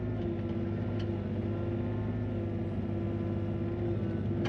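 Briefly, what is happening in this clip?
Excavator's diesel engine and hydraulics running steadily while digging and swinging soil, heard from inside the cab.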